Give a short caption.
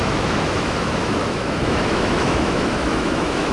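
Rough ocean surf breaking and churning against a rocky shoreline, a continuous rushing wash, with wind buffeting the microphone.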